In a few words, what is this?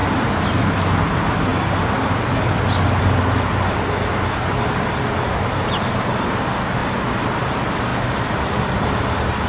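insects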